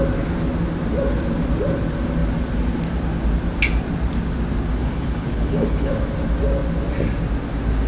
Lithuania, Atkociskes, in the tube
some water tube on the pathway
24 October 2012